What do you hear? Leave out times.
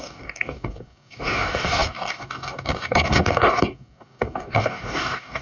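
Pages of a picture book being turned and handled: soft paper rustling and scraping, with a few light knocks.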